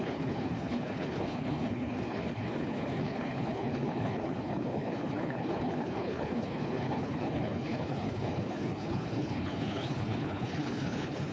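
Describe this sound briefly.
LMS Princess Coronation class Pacific 46233 Duchess of Sutherland pulling away with its train.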